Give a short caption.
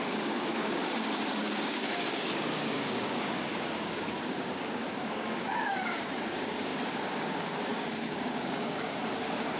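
Busy road traffic: buses and cars running past.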